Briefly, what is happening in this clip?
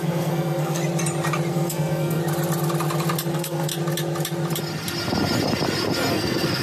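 A steady workshop machine hum with a few clicks.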